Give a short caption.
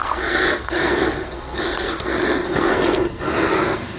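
A person breathing hard, in quick rhythmic in-and-out breaths, winded from hiking up a steep trail. A couple of sharp clicks stand out above the breathing.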